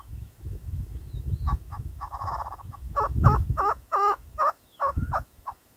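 Chukar partridge calling: scattered short clucking notes, then a fast run of chuk notes around the middle that tails off into a few single notes, over a low rumble.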